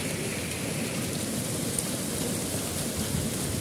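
Heavy rain mixed with hail pouring down onto open muddy ground, a steady dense hiss. One sharp tick stands out about halfway through.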